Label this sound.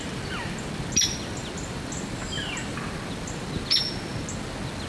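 bird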